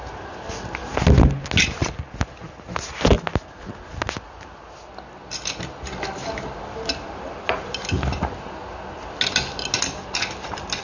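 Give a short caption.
Plastic Playmobil toy parts being handled on a table: scattered clicks, knocks and clatters.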